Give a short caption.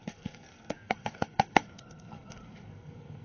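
Light clicks and taps of small plastic diamond-painting drills and tools being handled.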